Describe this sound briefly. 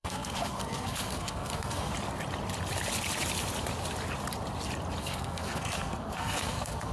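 A cat giving short meows.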